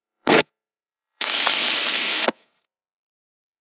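Recording audio cutting in and out: dead silence broken by a short loud crackle about half a second in, then about a second of hiss that stops abruptly with a click.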